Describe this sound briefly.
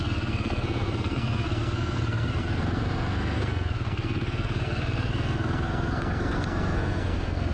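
BMW G650 Xcountry's single-cylinder engine running on the move.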